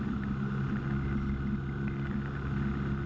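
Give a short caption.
Small aircraft's engine and propeller droning steadily, heard from inside the cockpit.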